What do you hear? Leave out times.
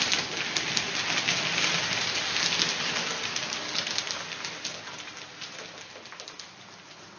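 N-scale model passenger coaches rolling along the track, their small metal wheels making a rapid, irregular clicking over the rail joints and points.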